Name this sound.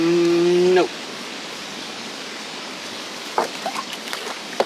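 human voice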